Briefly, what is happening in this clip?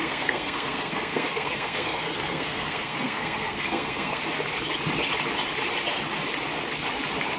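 Garden wall fountain spout pouring water into a swimming pool: a steady splashing and trickling.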